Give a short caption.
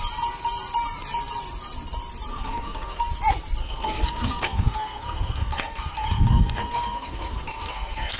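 Bells on a flock of sheep and goats ringing, with occasional bleating and a few low thumps.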